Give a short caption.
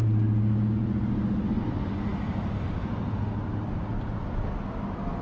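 Road traffic noise.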